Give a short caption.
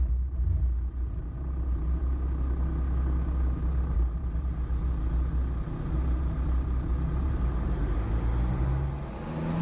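Volkswagen Amarok pickup's engine running low and steady while crawling over the off-road course.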